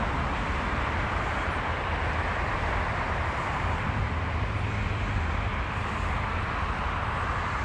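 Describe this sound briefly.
Steady noise of road traffic, an even wash of passing cars with no single vehicle standing out.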